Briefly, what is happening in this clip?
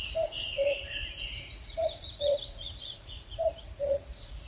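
Common cuckoo calling its two-note cuck-oo over and over at a steady pace, each call a higher note dropping to a lower one.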